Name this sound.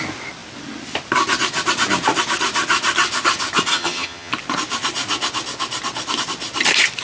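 coloured pencil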